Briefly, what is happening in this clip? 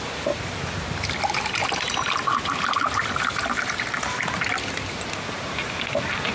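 Water poured into two glass tumblers in turn.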